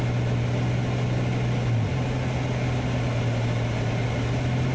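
Steady drone of a car's engine and road noise heard inside the cabin while driving on the highway. The low hum shifts slightly in pitch about two seconds in.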